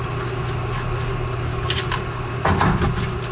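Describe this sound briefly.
Scattered metallic clinks and knocks of tools and parts being handled while a new rear wheel hub is fitted and its bolts started, over a steady low hum.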